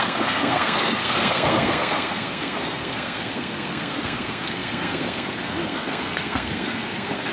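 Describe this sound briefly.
Muddy, fast-flowing stream running steadily, with splashing from someone wading and swimming through the water.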